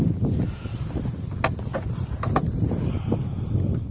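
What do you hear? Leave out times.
Wind buffeting the camera's microphone in a steady low rumble.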